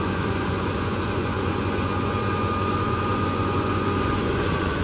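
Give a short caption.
Tractor-driven wheat thresher running under load.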